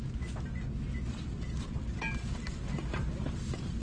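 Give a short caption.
Glazed ceramic plates clinking and knocking against one another as they are handled and lifted from a stack: a series of light, sharp clicks.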